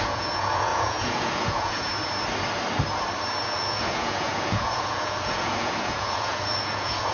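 Bosch canister vacuum cleaner running steadily with a thin high motor whine, its hose sucking at the plush fabric of a house slipper, the suction note swelling and fading as the hose end moves over the fabric. A couple of light knocks about two and a half and four and a half seconds in.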